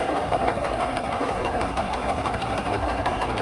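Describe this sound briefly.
Kubota RT140 walk-behind tractor's single-cylinder diesel engine running steadily.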